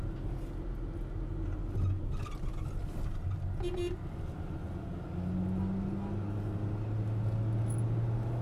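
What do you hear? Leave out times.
Steady road and engine noise heard inside a moving car's cabin.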